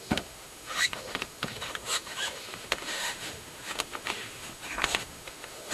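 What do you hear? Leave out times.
Scattered light clicks, taps and scrapes of hands working on the plastic in-roof solar mounting trays, over a faint low hum that comes and goes.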